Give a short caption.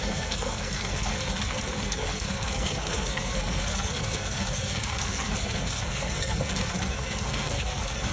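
Water trickling steadily into a pond, an even rushing noise without a break.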